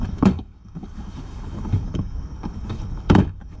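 Plastic retaining clips of a rear hatch's interior trim panel snapping loose as the panel is pulled off by hand: two sharp snaps, one about half a second in and one near the end, with faint rubbing of the plastic between.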